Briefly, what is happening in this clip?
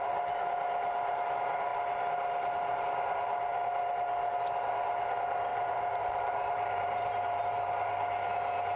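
Tinplate model electric train running along its track, heard from on board: a steady motor whine held at one pitch over the running noise of the wheels.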